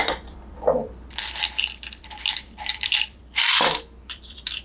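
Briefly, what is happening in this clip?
Tablets dropping into a clear plastic pill organizer and its small snap lids being flipped open and shut, with pill bottles handled on a wooden table: many small, sharp, irregular clicks and rattles.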